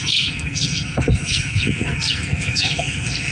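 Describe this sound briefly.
Birds chirping in many quick, short, falling notes over a steady high background hiss.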